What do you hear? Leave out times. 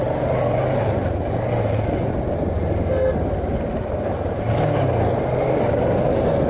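Kawasaki Versys motorcycle engine running at low road speed.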